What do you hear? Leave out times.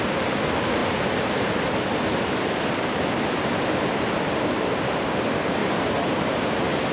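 Waterfall pouring into a rock plunge pool: a steady, loud rush of water.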